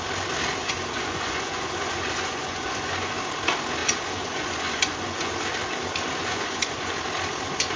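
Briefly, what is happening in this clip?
Utility knife blade scraping and carving a bamboo birdcage rim, with occasional sharp clicks, over a steady background rumble.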